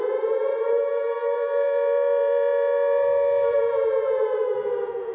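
Air-raid siren winding up, levelling off into a steady wail of two close tones, then starting to wind down near the end.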